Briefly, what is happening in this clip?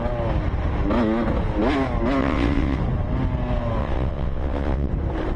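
Dirt bike engine revving hard and easing off over and over as it is ridden across dirt mounds.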